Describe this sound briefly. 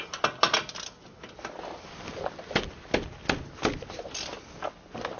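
Half-inch-drive ratchet with a 21 mm deep-well socket clicking as it backs off the nuts holding the front wheel unit bearing to the Dana 60 knuckle.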